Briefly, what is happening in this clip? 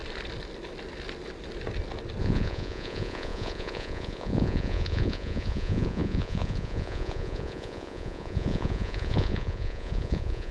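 Wind buffeting the microphone of a moving bicycle, surging in low gusts, over a steady rush of tyres rolling on a fine gravel path.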